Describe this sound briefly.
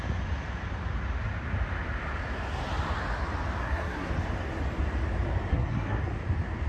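Road traffic passing close by: cars and vans going past.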